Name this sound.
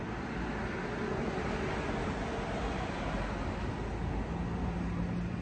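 road traffic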